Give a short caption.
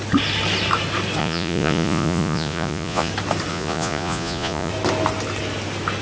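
Handling noise from a plastic crate of live catfish being carried and set down: scattered knocks and taps.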